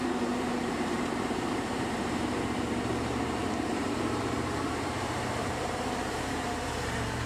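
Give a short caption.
Heavy truck diesel engines running steadily, a drone whose pitch drifts slowly.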